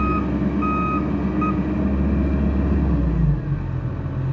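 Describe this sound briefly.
Caterpillar 444 backhoe loader's diesel engine running, its note rising and falling as it works under varying load.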